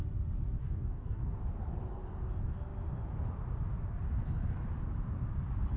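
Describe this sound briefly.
Steady wind noise on the microphone of a moving bicycle.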